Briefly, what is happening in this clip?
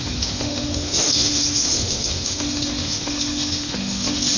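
Boiled, peeled potatoes going one by one into hot mustard oil in a kadai, the oil sizzling steadily. The sizzle flares up louder several times as more potatoes go in.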